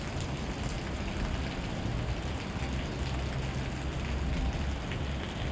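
Steady rain falling on a wet paved street, an even hiss with a low rumble that comes and goes underneath.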